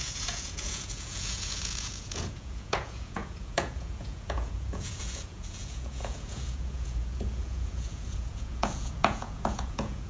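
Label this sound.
glass handling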